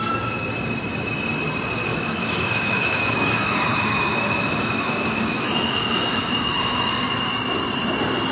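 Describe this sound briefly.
R160A-2 subway train pulling out of the station and running off into the tunnel, with wheel and rail rumble.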